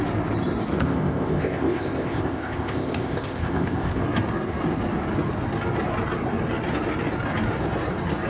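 Engine of an amusement-park vintage car ride running steadily as the car rolls slowly along its guide-rail track, a bit loud.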